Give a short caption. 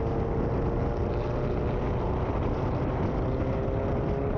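A car cruising at highway speed: steady road and engine noise, with faint tones that drift slowly in pitch.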